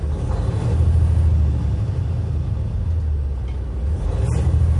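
Detroit DD15 straight-six turbo diesel in a Freightliner Cascadia being revved up from idle, its rumble rising about a second in and again near the end. It runs without knocking or odd noises after the cam housing repair.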